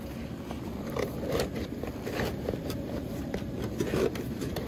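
A fabric cover over a 4Runner's front bumper rustles and scrapes with a few short clicks as it is pulled back by hand to uncover the winch. A steady low rumble runs underneath.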